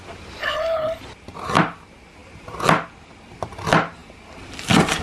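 A cat meows once, a short wavering call. Then a kitchen knife chops through a carrot on a plastic cutting board: four sharp cuts about a second apart, louder than the meow.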